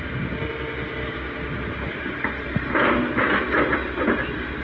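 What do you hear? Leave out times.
Tata Hitachi 210 hydraulic excavator's diesel engine running steadily.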